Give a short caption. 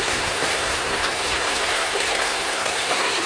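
Shallow rocky stream flowing over stones and through small riffles: a steady rushing and babbling of water.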